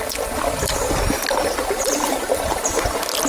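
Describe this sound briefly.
Close-up eating sounds: a man chewing and tearing roast tandoori chicken.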